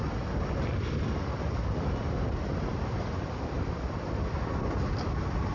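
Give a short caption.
Steady low rumble of city traffic with wind buffeting the phone's microphone, and a few faint ticks.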